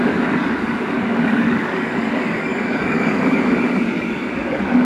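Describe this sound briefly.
Electric multiple unit trains of Warsaw's SKM rolling past one after another.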